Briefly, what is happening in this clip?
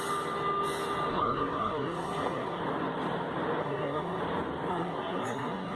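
Metro train standing at an underground platform with its doors open, its on-board equipment running with a steady hum.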